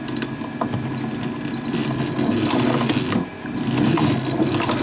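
Pfaff 230 sewing machine on its home-built motor drive, stitching slowly through six layers of vinyl. The motor hums steadily, with sharp clicks from the needle mechanism every half second or so.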